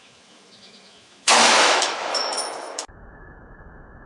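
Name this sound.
pistol gunshot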